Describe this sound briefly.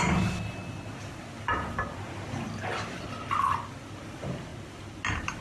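Glass cruets and a gilt metal chalice clinking as they are handled and set down on a metal stand.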